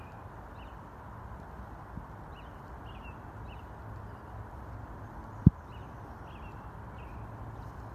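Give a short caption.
Small bird chirping over and over in short high calls, over steady outdoor background noise.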